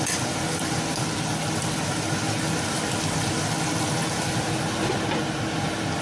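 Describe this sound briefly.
Beef and bell pepper stew simmering and sizzling in a pan over a steady low hum, with a few sharp clicks of the wooden spatula against the pan as it is stirred.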